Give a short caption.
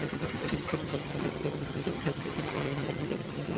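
Passenger train coaches passing close at speed, with wheels rumbling and clattering over the rail joints.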